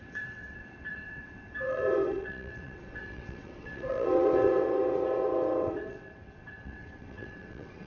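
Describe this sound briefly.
Locomotive multi-chime air horn sounding a series of long and short blasts, each a chord of several notes, over a steadily pulsing grade-crossing bell.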